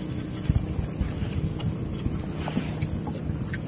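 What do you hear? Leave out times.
Insects droning steadily at a high pitch over a faint low hum, with a few small clicks.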